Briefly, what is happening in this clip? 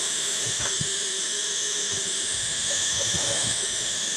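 Steady, high-pitched chorus of insects with a slow wavering, pulsing edge.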